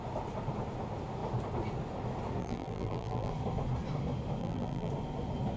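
Siemens C651 metro train running at speed, heard from inside the carriage: a steady rumble of wheels on rail.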